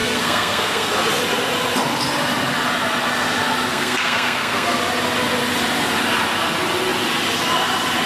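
CNC router with an automatic board-feeding system running: a steady mechanical hum and whir with a faint low tone, and a sharp click about four seconds in.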